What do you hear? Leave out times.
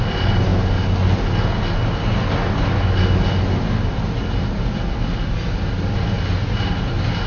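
Steady low rumble and hum inside a moving gondola cabin riding its cable.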